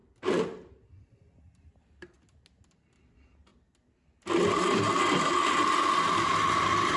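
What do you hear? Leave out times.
Electric countertop blender running on a jar of liquid.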